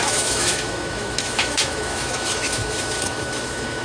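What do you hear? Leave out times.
A few sharp light clicks and taps from hands handling a laptop's plastic screen bezel and hinge area.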